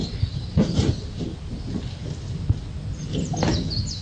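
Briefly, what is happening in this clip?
Bull eating from a tub: faint, irregular crunches and knocks as it bites and chews its feed, with small birds chirping in the background.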